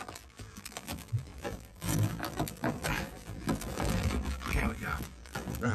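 A black-painted wooden box with a wire-mesh front being shifted and turned among clutter: a run of knocks, scrapes and clatter, loudest about four seconds in.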